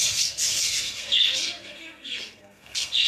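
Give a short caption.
A flock of budgerigars chattering with long scratchy, rasping warbles, broken by several short sharp chirps.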